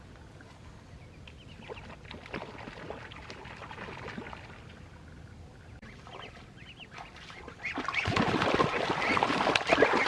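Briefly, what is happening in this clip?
Ducklings peeping.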